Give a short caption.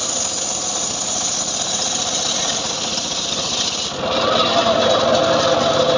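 A homemade circular saw bench ripping johar logs lengthwise.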